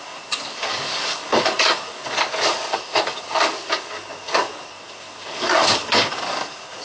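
Rummaging in the open top drawer of a wooden nightstand: a run of small clicks and knocks as things inside are moved about, with two louder knocks about five and a half seconds in.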